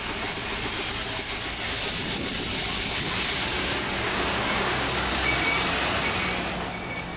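Diesel engines of large city buses at close range: one idling nearby while another drives past, its engine hum building toward the middle and fading near the end.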